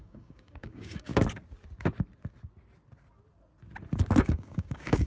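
Handling noise: rustling and knocks as a phone is moved about, in two spells, about a second in and again from about four seconds in.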